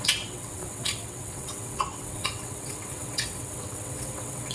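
A man chewing food with his mouth closed, making short, irregular mouth smacks about once a second, over a faint steady high whine in the background.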